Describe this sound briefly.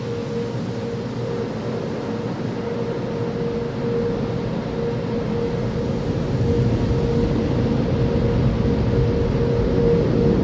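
Automatic tunnel car wash heard from inside the car: a steady rumble with a constant hum.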